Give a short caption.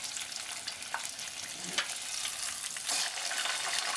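Breaded pork cutlet (tonkatsu) deep-frying in a pot of hot oil: a steady sizzle with dense, fine crackling.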